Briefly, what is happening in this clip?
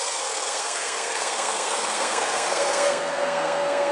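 Corded electric replica chainsaw running with no load, its chain spinning free.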